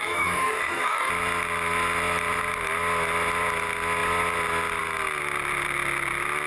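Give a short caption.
Cub aeroplane's piston engine and propeller droning in flight, with wind rush over the airframe.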